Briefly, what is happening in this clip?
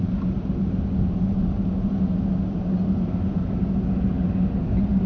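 A steady low mechanical hum, like an engine running at an even speed, over a low rumble.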